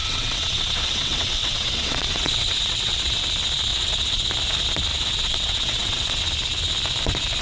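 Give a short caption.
A steady, high-pitched chorus of calling insects, with a few scattered sharp clicks and taps.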